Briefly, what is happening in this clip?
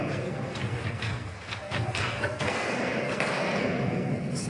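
Taekwondo kicks striking a handheld kicking paddle, several dull thuds in a row.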